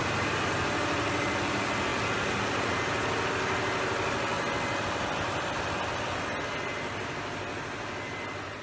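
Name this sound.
diesel engine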